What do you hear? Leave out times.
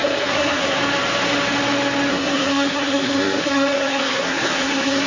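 Claas Jaguar 940 forage harvester chopping maize, its engine and chopper running under steady load with a strong, steady whine.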